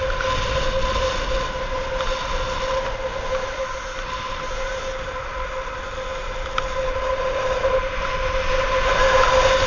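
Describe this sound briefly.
Wind buffeting the microphone of a camera on a gliding paraglider, rising and falling in gusts, under a steady high tone held at one pitch.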